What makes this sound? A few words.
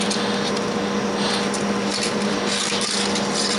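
paper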